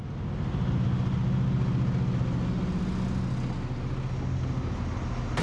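Large diesel engine of a mining haul truck running steadily, fading in at the start. A sudden loud burst of noise comes near the end.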